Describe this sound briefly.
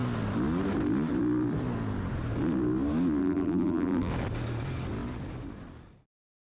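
Motocross bike engine revving up and down through the throttle as it rides the dirt track.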